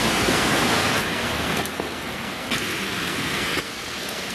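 Heavy rain falling: a steady hiss whose loudness shifts abruptly a few times.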